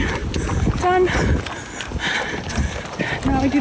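Wind rumbling on the microphone of a camera held by a running person, with short bits of voice about a second in and again near the end.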